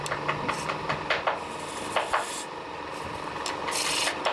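Woodturning on a lathe: a tool scraping and cutting the spinning wood with a steady rasp. A run of short, sharp scratches comes in the first half, and a longer hiss about four seconds in.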